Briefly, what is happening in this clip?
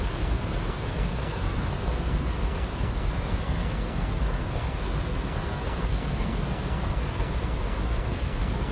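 Steady rushing noise with no distinct tones or strokes.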